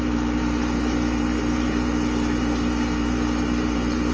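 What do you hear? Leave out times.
Aquarium pump running: a steady low hum with a faint watery trickle.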